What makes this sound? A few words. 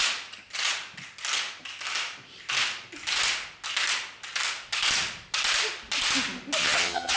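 slat bundles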